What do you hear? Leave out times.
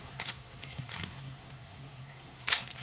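Thin plastic shopping bag crinkling in short, irregular rustles as a kitten paws and bats at it.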